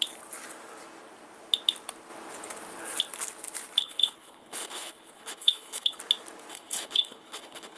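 Geiger counter clicking at random, uneven intervals: about a dozen sharp clicks, some in quick pairs, as it counts radiation from a rain-soaked paper towel sample.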